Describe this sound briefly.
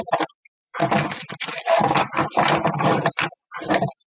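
Tarot cards being shuffled by hand.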